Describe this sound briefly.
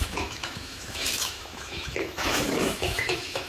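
A pet raccoon chewing and crunching a napa cabbage leaf.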